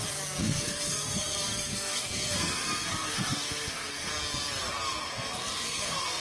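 Small handheld power tool running steadily, its whine wavering up and down in pitch.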